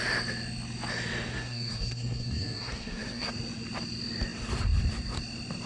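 Night chorus of insects and frogs, a steady high trill with short calls over it. A couple of low thumps come about five seconds in.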